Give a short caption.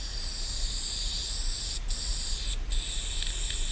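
Aerosol spray paint can hissing against a steel rail tank car in long bursts, cut by short pauses where the nozzle is released, over a steady low rumble.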